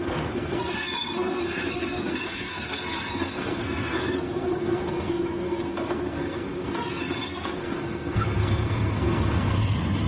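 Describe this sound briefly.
Freight train of tank cars rolling past close by, its wheels squealing in high, sustained tones over a steady clatter on the rails.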